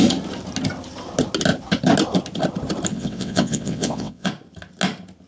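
Small screwdriver clicking and scraping against the screw terminals and plastic housing of a doorbell unit as wires are hooked around and fastened: irregular light clicks, the sharpest about half a second and one and a half seconds in, thinning out near the end.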